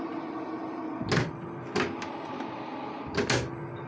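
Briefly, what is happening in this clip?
Plastic lid and trays of an electric stacking food dehydrator clacking sharply as they are set in place, four knocks with the last two close together, over the steady hum of the dehydrator's fan running.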